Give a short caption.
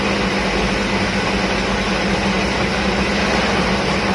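Metal lathe running steadily while turning a steel bar, a constant mechanical whir with a low hum underneath.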